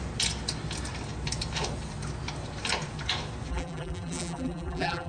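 Scattered light metallic clicks from a socket ratchet on extensions as a loosened spark plug is turned out of the cylinder head, over a steady low hum.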